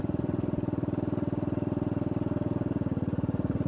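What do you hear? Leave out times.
A motor vehicle's engine running steadily at a slow, even pace, easing off briefly a few times.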